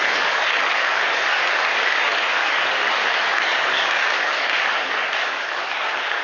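Crowd of wedding guests applauding in a church: dense, steady clapping that starts at once and eases slightly near the end.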